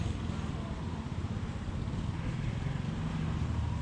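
Low rumble of motorbike traffic in a narrow city lane, mixed with wind buffeting the action-camera microphone.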